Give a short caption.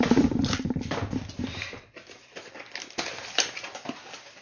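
Cardboard shipping box being opened and handled: flaps rubbing and scraping, with irregular knocks and rustles.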